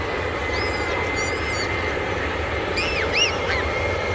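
Aircraft engine noise at an airport: a steady low rumble with a thin high whine held on one pitch. A few short rising-and-falling bird chirps come about a second in and again around three seconds.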